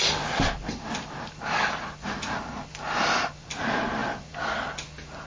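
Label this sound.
breathing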